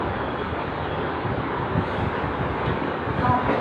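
Steady, fairly loud background noise, an even hum and hiss, with a couple of faint soft knocks near the start and about two seconds in.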